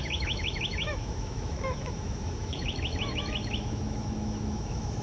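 A songbird singing a short phrase of about eight quick repeated, slurred notes, repeated every two to three seconds, over a steady high insect drone.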